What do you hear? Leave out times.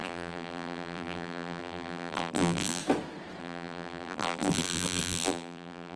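Metal tools and parts clanking as they are handled.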